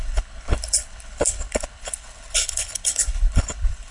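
A clear plastic bag crinkling and rustling as hands pull it off a paperback book. There are two sharp clicks about a second in, then a cluster of crinkles past the middle.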